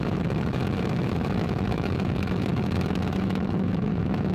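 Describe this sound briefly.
Ariane 5 ECA rocket's two solid rocket boosters and Vulcain main engine firing through liftoff and the climb: a loud, steady, deep noise.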